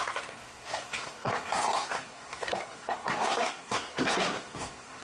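Foil-wrapped trading card packs and their cardboard box being handled by hand: a run of irregular crinkles, rustles and light taps.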